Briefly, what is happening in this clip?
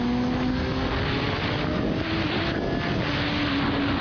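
Kawasaki Z1000 inline-four with a full Arrow exhaust system, running on the move, its pitch rising and falling with the throttle.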